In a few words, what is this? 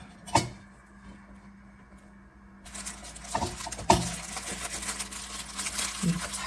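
pouring liquid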